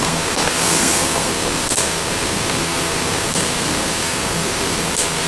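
Steady faint hiss with about five soft, scattered clicks from a computer mouse.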